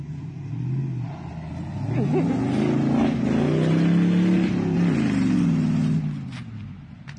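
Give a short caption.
Engine of an old pickup truck, long unused, running steadily.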